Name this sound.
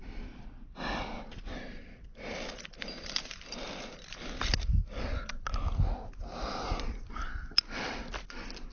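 breathing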